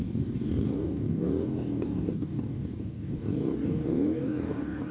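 Several motorcycle engines running close by, idling with throttle blips that rise and fall in pitch.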